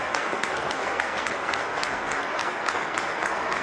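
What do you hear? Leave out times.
Large football-stadium crowd applauding, a dense, steady wash of clapping that keeps going without letting up.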